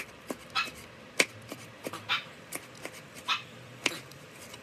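Knife chopping cherry tomatoes on a cutting board: irregular sharp knocks of the blade striking the board, about two or three a second, some with a short slicing swish.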